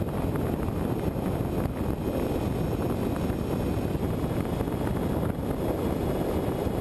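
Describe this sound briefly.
Steady rush of airflow and the drone of the electric pusher motor and propeller, heard from the camera on board a Bixler RC plane in flight.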